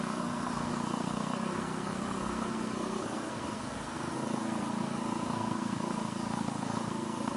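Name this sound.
scooter engine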